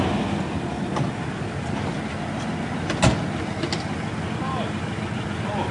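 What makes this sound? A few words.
car engine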